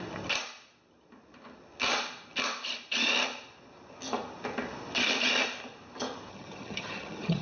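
Sharp metal clicks, scrapes and short clatters, scattered with brief pauses, as a nut driver backs out the ignition coil's mounting bolts on a Honda HR194 mower engine and the coil is worked free from beside the flywheel.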